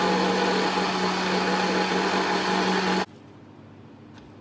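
Electric countertop blender running steadily as it purees watermelon, with a steady motor hum under the whirring. It is switched off about three seconds in and stops abruptly, leaving only a few faint handling clicks.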